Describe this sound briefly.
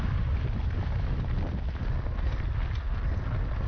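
Wind buffeting an action camera's microphone during a mountain-bike ride: a steady, loud rumble and rush with many small knocks and rattles scattered through it.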